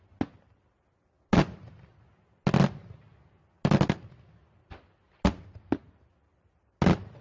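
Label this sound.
fireworks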